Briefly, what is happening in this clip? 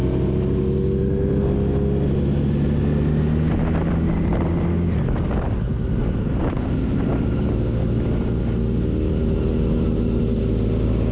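Motorcycle engine running under way, its pitch rising and falling with throttle and gear changes. Wind buffets the microphone in places.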